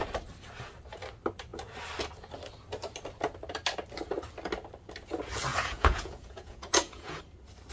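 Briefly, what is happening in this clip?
Plastic case of a Dell 1650 DLP projector being handled and turned over on a workbench by gloved hands: scattered knocks and clicks of the plastic housing against the bench and hands.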